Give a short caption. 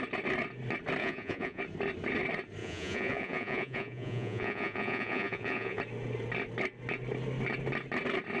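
Small banger-racing car's engine heard from inside the stripped cabin, revving up and down as it is driven hard, with constant clattering, rattling and sharp knocks from the battered bodywork and loose parts.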